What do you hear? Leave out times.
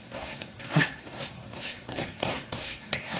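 Rubber spatula scraping and folding dried breadcrumbs into a moist deviled-crab binder in a stainless steel mixing bowl: irregular scraping and squishing strokes.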